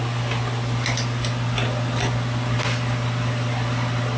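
A few light metallic clicks as the steel lift cable and pulley parts of a four-post car lift are handled, the sharpest nearly three seconds in, over a steady low hum.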